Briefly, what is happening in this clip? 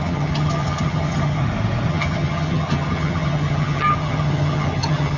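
Reduced milk being poured from a bowl into a steel pot of cooked semolina halwa, over a steady low hum.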